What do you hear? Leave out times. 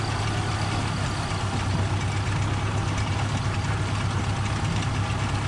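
Old tractor's diesel engine running steadily under load while driving a rotary hay tedder, heard from the driver's seat.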